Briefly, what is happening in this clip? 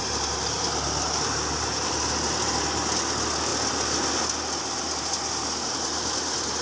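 Tractor-driven grain thresher running steadily while threshing: an Al-Ghazi tractor engine under load turns the thresher drum and fan. A constant low engine hum lies under a steady hiss of chaff and grain blowing through the machine.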